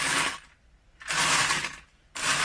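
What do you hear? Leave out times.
Loose Lego pieces rattling and clattering in a plastic storage tub as a hand rummages through them.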